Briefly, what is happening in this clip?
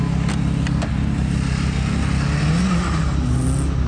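A classic Lada Zhiguli's engine running as the car is driven. Its pitch wavers and rises and falls with the throttle.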